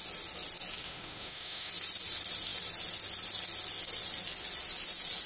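Soya kebabs shallow-frying in hot mustard oil in a non-stick pan: a steady sizzle that swells louder about one and a half seconds in and again near the end, as further kebabs go into the oil.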